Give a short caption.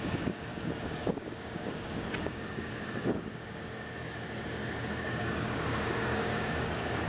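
Diesel locomotive DE70 1's engine idling steadily, a low even drone with a steady higher hum over it, heard around and inside the cab.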